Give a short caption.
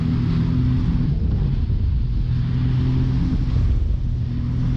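A speedboat's engine runs steadily at towing speed.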